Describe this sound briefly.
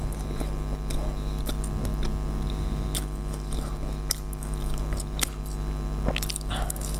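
Close-up chewing and biting of a baked sesame flatbread, a string of irregular soft crunching clicks, over a steady electrical hum.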